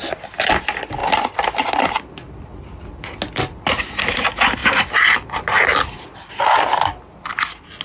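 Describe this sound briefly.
Toy plastic parts being handled: many light clicks and taps of a hard plastic toy wagon body and its wheels, with several short spells of rustling and scraping.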